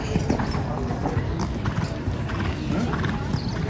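Hoofbeats of a Holsteiner mare cantering on sand arena footing.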